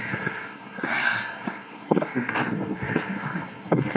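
A person breathing hard, about one breath a second, with a few light clicks in between.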